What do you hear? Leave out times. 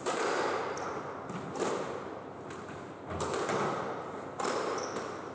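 A squash rally in a 2-on-1 boasting drill.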